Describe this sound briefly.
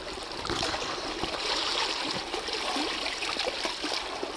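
Lake water lapping and trickling against the rocks and boat, with many small splashes and ticks scattered through.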